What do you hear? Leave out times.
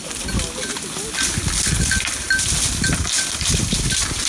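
A flock of sheep jostling and feeding on carob pods knocked down from the tree.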